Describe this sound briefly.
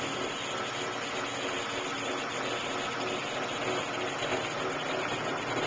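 BMW Z3 Roadster's 2.5-litre inline-six idling steadily, heard close up under the open hood. A steady extra engine noise that the owner cannot identify, loudest near the alternator, runs along with the idle.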